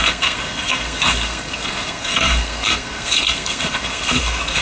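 SOG Seal Pup fixed-blade knife slicing through packing tape along the seam of a cardboard box, in a series of short scraping cuts, the loudest about two seconds in.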